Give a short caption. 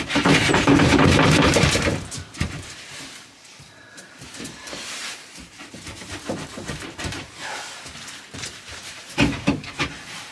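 A large 12 mm plywood floor panel scraping, knocking and rubbing against the van's floor and sides as it is shifted and angled into place, with footsteps shuffling on the metal floor. The sound comes in loud bouts of scraping and knocks.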